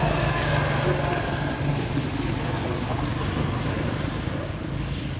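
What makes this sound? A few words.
vehicle engine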